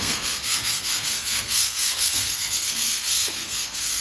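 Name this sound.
sanding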